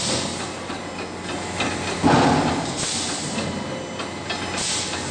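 Short hissing bursts about every two seconds at a 630-ton electric screw forging press, over a steady low hum.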